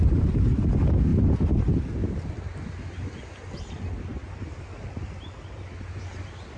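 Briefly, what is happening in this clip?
Small waves lapping on a lake shore in the wind.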